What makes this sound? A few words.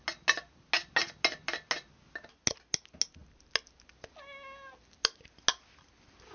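spoon, cat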